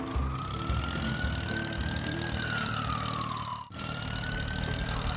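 Model tractor engine running with a steady low rumble. A whistling tone over it rises slowly, then falls. The sound breaks off for a moment about three and a half seconds in and carries on.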